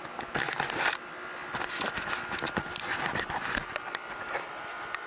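Window air conditioner running with a steady hum. Over it come irregular clicks, crackles and rustles, bunched about half a second in and scattered after.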